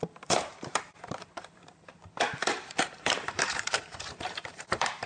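Clear plastic packaging box being opened and unfolded by hand: irregular crackles and clicks of the thin plastic, with several sharp louder snaps.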